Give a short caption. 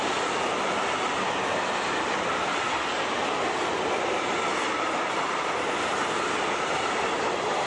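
Freight train of silo wagons rolling past on the rails: a steady rumble and rattle of wheels with clickety-clack over the rail joints.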